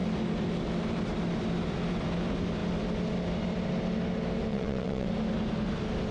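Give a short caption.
Motorcycle engine running at steady highway cruising speed, its pitch holding nearly level, under heavy wind rush over the microphone.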